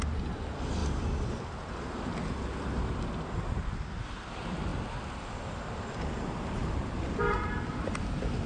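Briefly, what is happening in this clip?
Wind buffeting the microphone of a camera on a moving bicycle, over street traffic.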